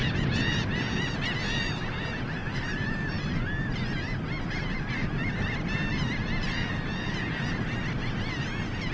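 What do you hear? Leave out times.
Dense chorus from a huge flock of shorebirds, ruddy turnstones and red knots, with countless short calls overlapping without a break.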